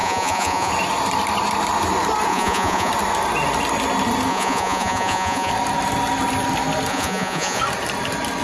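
Proto 48 O-scale model diesel switcher and its freight cars running along the track: a steady mechanical hum and whine with a few light ticks.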